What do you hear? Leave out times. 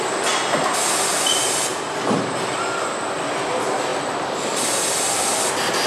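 Car body-shop machinery.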